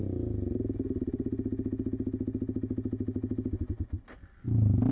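Yamaha R15's 155 cc single-cylinder engine idling through an aftermarket SC Project exhaust, a steady, rapid pulsing. About four seconds in it drops away briefly, then a louder engine note comes in near the end.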